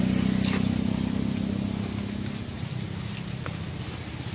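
A motor engine running with a steady drone that fades away over the first three seconds, leaving a lower hum. There are a few faint clicks and rustles.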